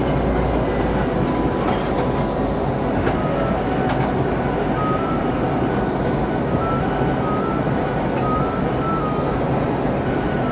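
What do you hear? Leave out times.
Steady cabin noise of an Airbus A321 in flight: an even rush of engine and airflow noise.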